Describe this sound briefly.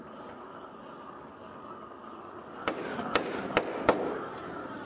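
Gas torch hissing steadily as its flame heats a wet planking strake to make the final bend adjustments.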